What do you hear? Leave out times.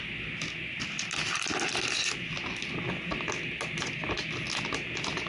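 Trading cards being handled and flicked through.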